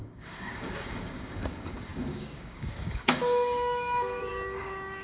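Schindler elevator hall-lantern chime: a sharp click, then a two-note chime with the second note lower, sounding with the lit down arrow to signal the car will travel down. Before it, a few seconds of soft shuffling noise.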